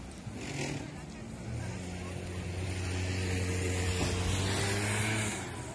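A motor vehicle engine running steadily nearby, heard as a low, even hum that comes in about one and a half seconds in and fades shortly before the end, over a street background of voices.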